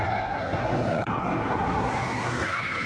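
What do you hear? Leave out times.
Riders on the Krake dive coaster screaming together as the train goes over the near-vertical drop, with a rush of water noise from the coaster's splashdown.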